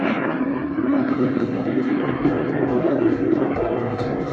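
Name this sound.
jet aircraft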